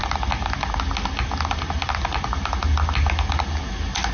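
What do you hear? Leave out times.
Fast typing on split mechanical keyboards: a rapid, continuous run of key clicks at around 80 words a minute.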